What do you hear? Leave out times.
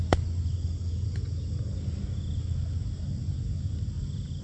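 Steady cricket and insect buzzing over the low drone of a twin-engine turboprop airliner passing overhead.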